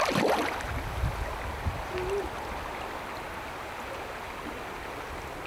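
A released rainbow trout kicks off from the hands with a brief splash in shallow water about half a second in. After that comes the steady flow of the river over stones.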